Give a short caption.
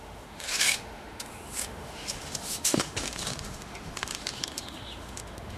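Steel mason's trowel scraping and spreading wet cement mortar on a brick chimney top, a string of short, rough scrapes.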